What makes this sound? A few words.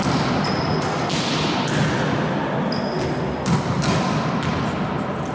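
volleyball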